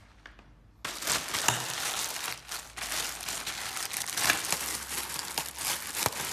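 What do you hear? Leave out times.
Black nylon chest holster being handled by hand.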